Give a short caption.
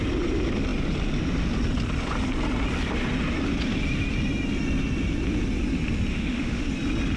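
Mountain bike riding a loose gravel dirt trail: wind rushing over the microphone, knobby Michelin tyres crunching and rumbling over the dirt, and the bike rattling.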